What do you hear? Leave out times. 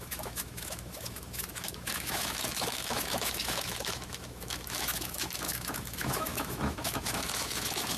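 Guinea pigs moving about on a wooden floor, a dense run of small clicks and rustles.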